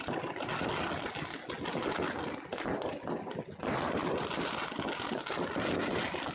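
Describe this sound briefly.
Fireworks going off in quick succession: sharp bangs and crackling.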